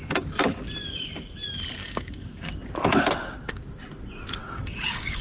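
Spinning reel being cranked as a hooked fish is played, with a few sharp knocks, the loudest about three seconds in.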